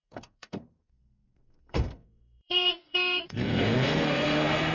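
A car sound sequence: a few clicks and a door-like thunk, then two short horn beeps, then an engine starting and revving, its pitch rising.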